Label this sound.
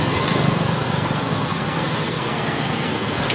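engine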